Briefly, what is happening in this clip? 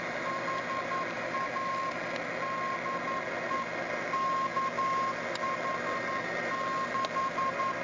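The KH6HME/B 6-metre Morse code beacon from Hawaii, received over F2 propagation on a Kenwood TS-680S: a thin keyed tone near 1 kHz sends dots and dashes over steady receiver hiss, weak and fading in and out. A few faint static clicks come through.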